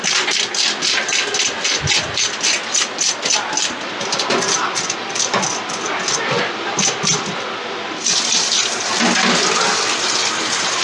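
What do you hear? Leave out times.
Hand fish scaler raking the scales off a squirrelfish in a stainless steel sink.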